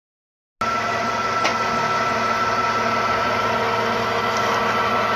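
Core drilling rig running: a steady machine noise with a high steady whine, starting abruptly about half a second in.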